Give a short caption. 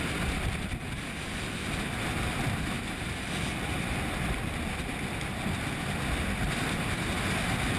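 Steady wind rushing over the microphone on the deck of a catamaran at sea.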